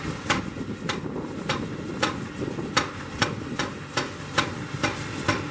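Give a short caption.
Demolition excavators working on a reinforced-concrete building frame.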